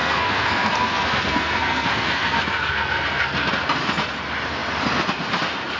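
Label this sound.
freight train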